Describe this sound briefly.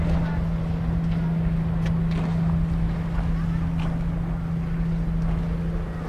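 A steady low hum at one unchanging pitch, over a low rumble, with faint voices of people around.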